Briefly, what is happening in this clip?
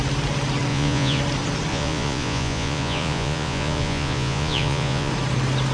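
Distant twin EMD diesel freight locomotives approaching under power: a low, steady engine drone that swells and fades.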